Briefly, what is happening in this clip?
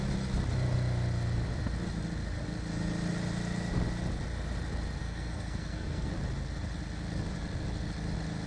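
Motorcycle engine running while riding, with road and wind noise.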